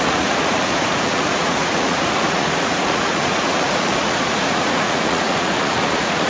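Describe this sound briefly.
Fast mountain river rushing over rapids, a steady whitewater noise.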